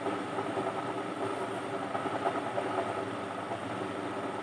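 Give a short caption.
Steady mechanical whirring noise that holds evenly throughout, with no distinct strokes or pauses.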